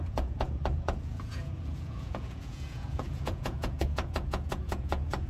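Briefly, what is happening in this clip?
Meat cleaver chopping roast and braised pork on a round wooden chopping block.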